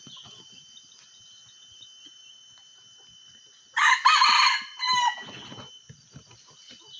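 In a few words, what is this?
junglefowl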